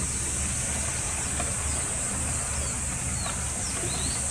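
Low, steady drone of the fishing boat's engine running, with a few faint high bird chirps near the end.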